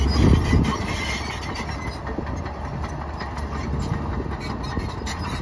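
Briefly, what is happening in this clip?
New Holland D95B XLT hydrostatic crawler dozer's diesel engine working under load as it pushes rock, with the steel tracks clanking.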